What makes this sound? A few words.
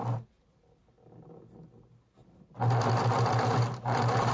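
sewing machine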